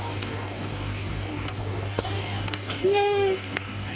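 A steady low hum under faint murmuring voices. About three seconds in, a person makes a short, level hum.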